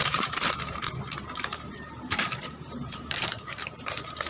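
Thin plastic bag crinkling and rustling as powdered hot cake mix is poured from it into a plastic bowl, with irregular small clicks that are busiest in the first second and thin out after.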